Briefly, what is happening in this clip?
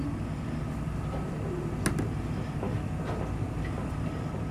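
Boat engine machinery running with a steady low rumble while a brailer bag of salmon is craned off the deck.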